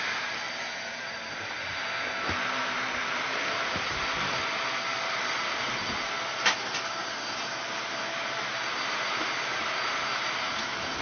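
Upright bagless vacuum cleaner running steadily on carpet: a rush of air with a steady motor whine over it. A single sharp click comes about six and a half seconds in.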